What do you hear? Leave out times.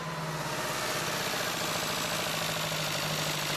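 Freshly rebuilt Lancia Fulvia 1600 narrow-angle V4 running just after its first start.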